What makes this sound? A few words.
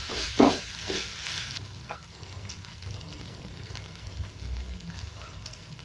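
frying food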